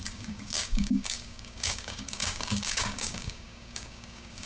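A foil trading-card pack wrapper crinkling as hands tear it open and handle it: a run of crackling rustles that dies down to faint handling after about three and a half seconds.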